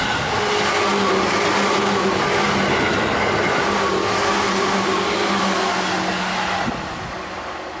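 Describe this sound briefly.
Seibu 10000 series limited express electric train passing close at speed. Its rumble swells as it approaches.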